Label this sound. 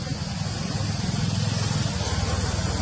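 background noise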